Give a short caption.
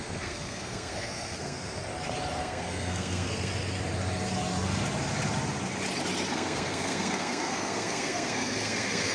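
Road traffic at a railway level crossing: cars and SUVs drive over the tracks one after another, with a steady hiss of tyres.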